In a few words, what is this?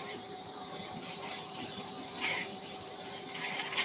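surgical instruments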